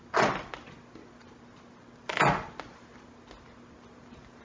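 Utility knife slicing relief cuts into taut pool-table cloth at a corner pocket: two short, sudden cutting sounds about two seconds apart, with a third starting at the very end.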